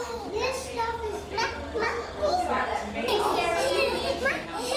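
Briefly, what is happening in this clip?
Toddlers' high voices babbling and calling out, overlapping, with no clear words, over a faint steady low hum.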